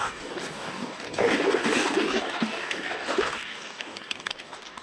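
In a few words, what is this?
water splashing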